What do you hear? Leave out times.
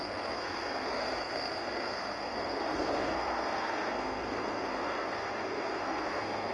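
The Rolls-Royce Tyne turboprops of a Transall C-160 running on the ground.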